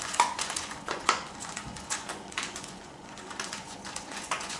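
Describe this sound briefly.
Thin plastic bag crinkling and crackling as fingers pick at its tied neck to undo the knot and open a takeaway bag of soup.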